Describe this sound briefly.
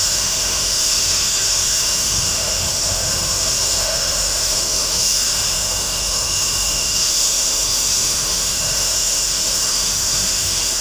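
Helicopter turbine engines running with the rotors turning while the air ambulance sits on the ground: a steady high hiss with a faint steady whine.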